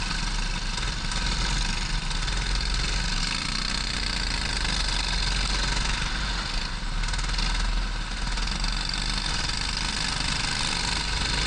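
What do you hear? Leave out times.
Briggs & Stratton LO206 single-cylinder four-stroke kart engines running hard at racing speed, heard from the kart's onboard camera, mixed with a steady rush of wind noise. The level stays steady throughout.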